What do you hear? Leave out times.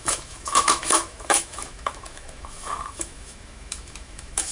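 Plastic clicks and rattles of a Dyson DC50 vacuum's housing and internal hose as they are handled and worked loose.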